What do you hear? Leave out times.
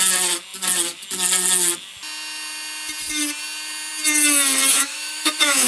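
Small corded rotary tool cutting down a protruding plastic part of an Amiga 600 case.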